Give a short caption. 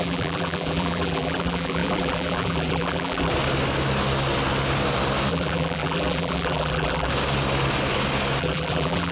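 Helicopters running on the ground before lift-off, their engines and rotors making a loud, steady drone that holds the same level and pitch throughout.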